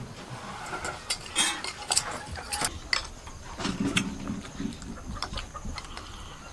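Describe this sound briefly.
Metal ladle and spoon clinking and scraping against enamel and ceramic bowls as dessert is dished out.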